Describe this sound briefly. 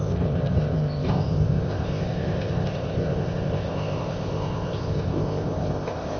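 Steady drone of a purse seiner's diesel engines and deck machinery running during the net haul: a constant low hum over a pulsing deeper rumble.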